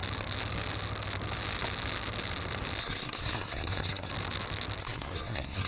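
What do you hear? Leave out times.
Vehicle driving along a dirt track, with steady engine and road noise as heard through a dashcam in the cab, and a constant scatter of small ticks from gravel and grit under the tyres.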